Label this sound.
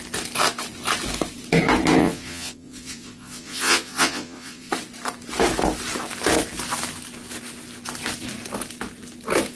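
bubble wrap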